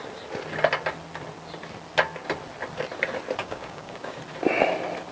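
Irregular light clicks and ticks of plastic wiring-loom connectors and cables being handled and pushed into place on a motorcycle frame, with a brief louder rustle near the end.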